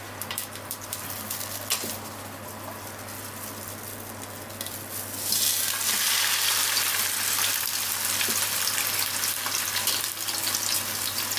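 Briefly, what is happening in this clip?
Hot oil crackling quietly with a few pops in a nonstick frying pan.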